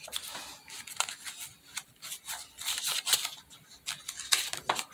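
Rustling handling noises: a string of short, crisp scrapes and clicks, like paper or objects being handled.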